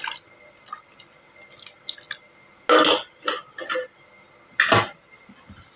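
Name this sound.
pouring liquid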